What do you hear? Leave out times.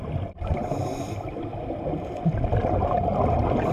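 Scuba divers breathing through their regulators underwater.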